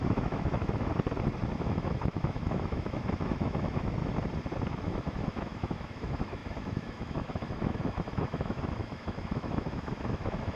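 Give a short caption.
BMW F650 GS motorcycle riding along a gravel track, its engine running under heavy wind noise on the microphone.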